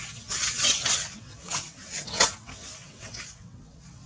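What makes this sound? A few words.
leaves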